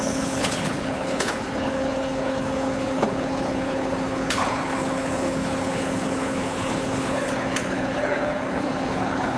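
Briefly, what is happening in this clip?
Pines AD 35 hydraulic CNC tube bender running through a bend cycle: a steady hum from its hydraulic pump and drive motor, with several sharp clicks and knocks at irregular moments as the machine cycles.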